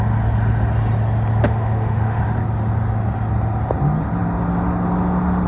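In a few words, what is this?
cricket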